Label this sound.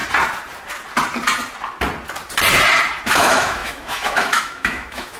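staple gun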